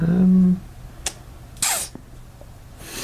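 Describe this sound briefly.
A person's mouth and breath noises while thinking.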